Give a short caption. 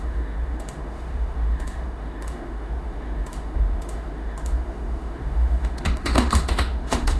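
Computer keyboard keystrokes and clicks, scattered and fairly faint.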